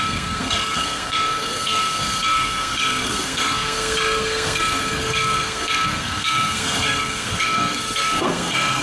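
Western Maryland No. 734, a 2-8-0 steam locomotive, hissing steam as it creeps onto a turntable, its bell ringing about twice a second. A louder burst of steam hiss comes in at the very end.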